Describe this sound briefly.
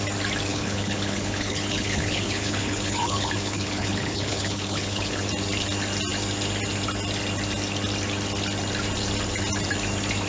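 Small pond waterfall trickling and dripping over rocks: a steady patter of falling water.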